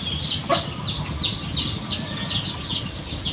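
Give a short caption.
Outdoor rural ambience: insects keep up a high, fast, steadily pulsing trill throughout.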